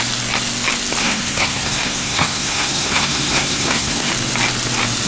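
Strawberries and sugar sizzling in hot butter in a cast-iron skillet: a steady frying hiss broken by frequent small crackles and pops.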